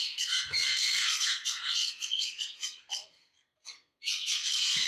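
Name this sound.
parrot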